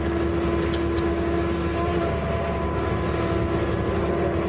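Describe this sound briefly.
Case CX160 excavator's diesel engine running steadily under digging load, heard from inside the cab, with a steady whine and scattered short knocks as the bucket works the soil.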